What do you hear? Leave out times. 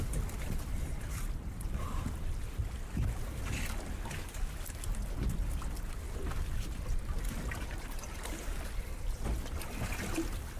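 Wind rumbling on the microphone and sea water around a small open fishing boat, with scattered knocks and clatters as lobster and crab pots are handled on deck.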